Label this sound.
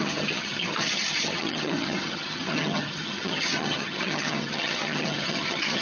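water lapping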